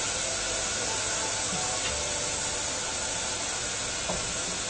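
Onions and tomato puree sizzling in a pot on the stove, a steady hiss.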